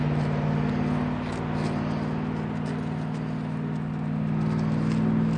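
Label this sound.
vehicle engine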